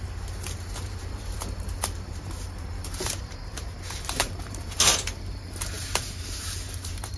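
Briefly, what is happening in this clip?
Light rustles and scattered clicks of a cat moving against a hanging bamboo blind and stepping over a rolled bamboo mat.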